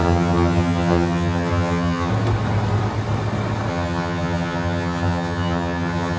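SWI TRAK DPMSX5 CNC milling machine running under power, a steady motor hum with an even mechanical noise over it.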